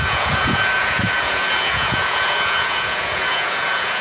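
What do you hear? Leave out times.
Ryobi cordless battery leaf blower running steadily: a rush of air with a steady high whine from its fan and an uneven low rumble underneath.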